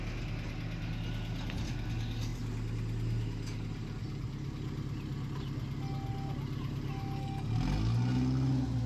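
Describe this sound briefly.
A motor vehicle's engine running.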